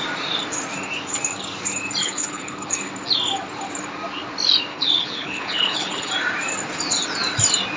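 Small birds chirping faintly: short, high, falling chirps scattered irregularly, several close together at times, over a steady faint hiss.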